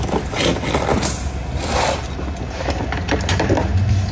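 Metal hand tools clicking and clinking against a race motorcycle's engine as its cylinder head is refitted. There are scattered light clicks, bunched together near the end, over a steady low hum.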